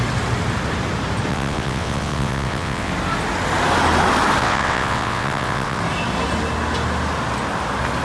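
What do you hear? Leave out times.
Street traffic: a steady hum of cars and motor scooters.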